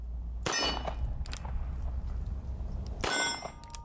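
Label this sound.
revolver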